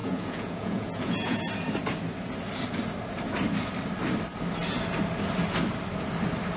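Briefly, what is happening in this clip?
Diesel locomotive engine running steadily as it rolls past close by, with wheels clicking over the rails throughout.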